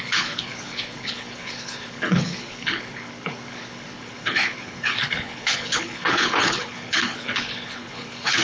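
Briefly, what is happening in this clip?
Irregular clicks and short rustles of hands sewing a hair weft onto a mesh wig cap with needle and thread, handling the hair and pulling the thread through, close to the microphone, over a faint steady hum.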